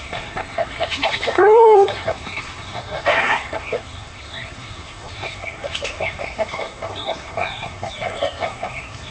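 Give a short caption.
Domestic turkeys perched in a tree calling: several runs of rapid, evenly repeated notes, broken by a few louder calls that rise and fall in pitch.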